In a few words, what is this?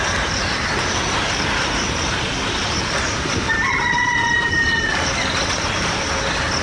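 rooster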